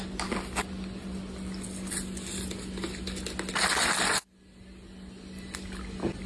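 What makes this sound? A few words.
powder pouring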